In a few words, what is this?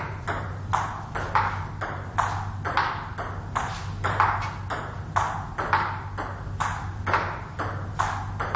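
table tennis ball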